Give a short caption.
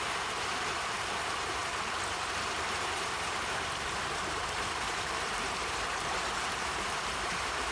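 Steady rush of flowing river water, an even noise with no breaks.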